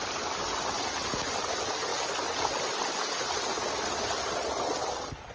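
Tubewell water gushing from the outlet pipe and splashing down over a bather and the camera: a loud, steady rush of water that drops away suddenly near the end.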